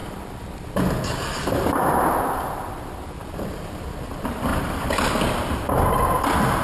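Cardboard box and packaging being handled as a small RC helicopter is taken out, with a handful of separate knocks and thuds against a table. The sharpest comes a little under two seconds in.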